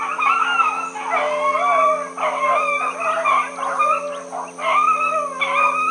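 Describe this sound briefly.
A pack of rabbit hounds baying as they run a rabbit's trail, many voices overlapping in a continuous chorus.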